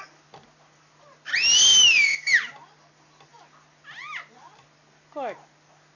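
Baby's loud, very high-pitched squeal lasting about a second, rising and then falling in pitch, followed by two shorter squeaky vocalisations, the last one sliding down in pitch, as she lies on her tummy learning to crawl.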